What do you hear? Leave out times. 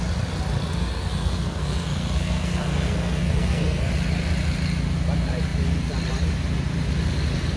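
A low, steady engine rumble, with faint voices in the background.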